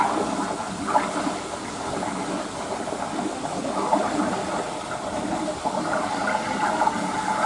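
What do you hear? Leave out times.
Steady rush of running water pouring into and swirling through a shallow pool.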